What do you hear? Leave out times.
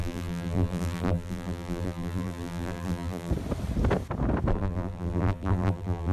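Wind buffeting the microphone in irregular gusts over the steady low rumble of a boat running at speed, with twin V8 outboard motors pushing it and the wake churning behind.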